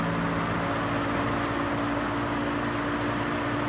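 Tractor engine running at a steady speed, its pitch holding constant.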